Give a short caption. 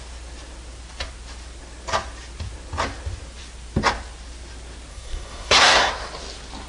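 A hand trowel spreading and patting wet mortar on a plywood subfloor: scattered soft scrapes and taps.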